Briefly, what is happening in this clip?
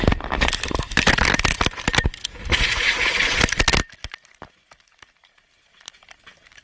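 A helicopter crashing.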